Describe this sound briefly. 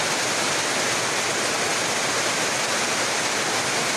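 Heavy rain falling steadily: a dense, even hiss that neither starts nor stops.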